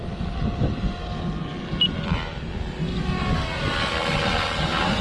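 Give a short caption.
OMPHOBBY M4 Max electric RC helicopter in flight.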